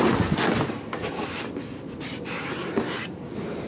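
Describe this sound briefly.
Handling of a cardboard box and loose papers.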